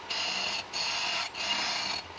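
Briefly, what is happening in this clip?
Electric wood lathe running while a hand-held turning tool cuts into a spinning wooden blank, a continuous scraping cut broken by many short gaps.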